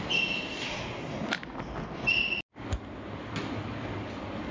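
Elliptical cross-trainer in use: a steady whirring rumble from the flywheel and linkage as the pedals cycle, with a couple of short high squeaks and light clacks.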